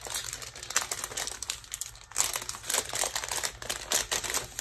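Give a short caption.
Packaging crinkling and rustling as a package of craft papers is opened and handled by hand, in irregular crackles with a few louder snaps.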